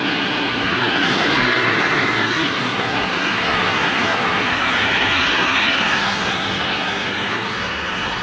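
Twin Williams FJ44-3A turbofans of a Cessna Citation CJ3 business jet at taxi power: a steady jet hiss and whine that swells twice and eases slightly near the end.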